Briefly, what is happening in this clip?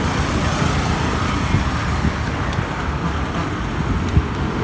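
A KTM Duke single-cylinder motorcycle engine running at low speed as the bike rolls up and stops close by, over a steady low rumble.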